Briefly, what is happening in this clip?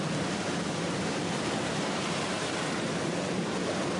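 Ocean waves breaking on the shore, a continuous rushing surf noise.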